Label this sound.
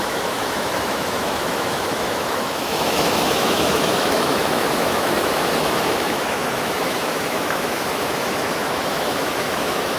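stream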